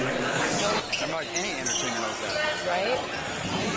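A basketball bouncing several times on a hardwood gym floor during play, with voices from the gym behind it.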